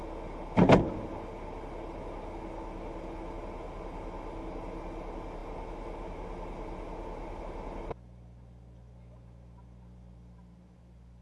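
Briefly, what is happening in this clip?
Semi-truck engine idling steadily, heard from inside the cab.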